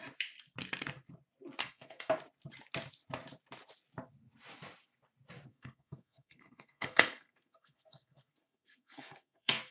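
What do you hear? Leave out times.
A 2016-17 Upper Deck Premier hockey card box being opened by hand.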